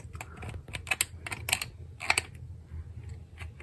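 Flat-blade screwdriver clicking and scraping against the thin metal tabs on the rim of a Marshal 889 headlight as the tabs are pried and bent over: an irregular run of small, sharp metallic clicks.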